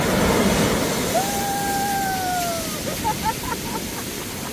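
Surf breaking and washing up over a sandy beach, a steady rushing that is loudest in the first second. About one and a half seconds in, a woman lets out one long, slightly falling cry, followed by a few quick laughs.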